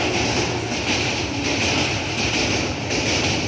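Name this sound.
train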